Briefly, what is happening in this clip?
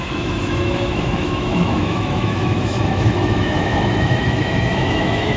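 Siemens-Adtranz Type A1 metro train's GTO-VVVF traction inverters and motors accelerating away from a station, heard from inside the car.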